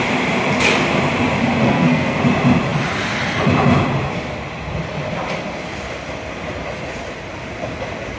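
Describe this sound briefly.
Nishitetsu electric commuter train moving through the station, with a whine that rises in pitch and steady squealing tones over the running noise.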